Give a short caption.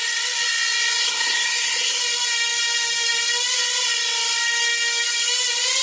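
Coaxial copter's motors and rotors whining steadily in a hover.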